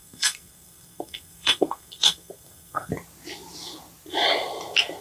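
A person tasting a mouthful of beer: several short wet lip smacks and tongue clicks, with a breath about four seconds in.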